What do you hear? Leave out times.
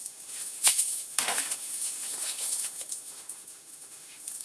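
Water splashing and trickling as a bather pours it from a bowl over herself.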